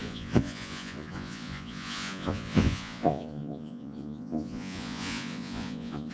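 Scattered light knocks and clicks of a spin-on oil filter being handled under a car, over a steady low hum.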